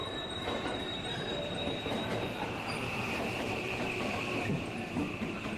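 JR West electric commuter train pulling into the platform and slowing, with wheel and running noise and a high steady squeal that drops to a lower pitch about two seconds in.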